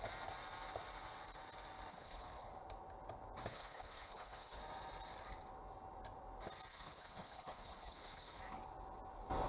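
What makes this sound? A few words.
cordless drill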